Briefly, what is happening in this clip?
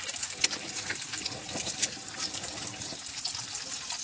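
Kitchen tap water running into a sink while dishes are washed by hand, with scattered clinks and knocks of crockery and utensils.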